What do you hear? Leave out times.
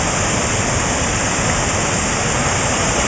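Steady rush of a shallow, rocky stream flowing.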